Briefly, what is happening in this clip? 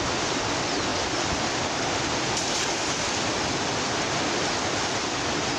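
Swollen river rushing steadily, a constant roar of flowing water.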